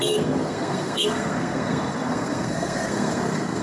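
Road traffic of motorcycles and cars running steadily, with two short horn toots about a second apart near the start.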